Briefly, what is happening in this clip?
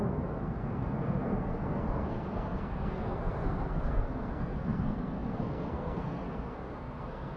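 Jet airliner's engines heard from the ground as it flies past, a dense steady rumble.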